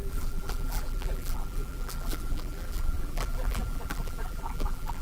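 Trading cards being flipped through by hand: scattered soft clicks and slides of card stock as the cards are moved one after another.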